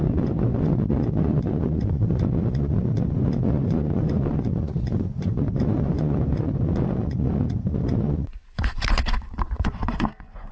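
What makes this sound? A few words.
raindrops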